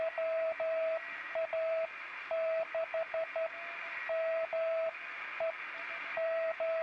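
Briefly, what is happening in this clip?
Morse code from an amateur radio receiver: a single steady tone keyed on and off in dots and dashes, over constant receiver hiss.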